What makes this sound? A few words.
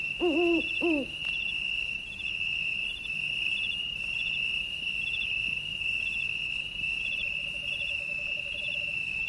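tone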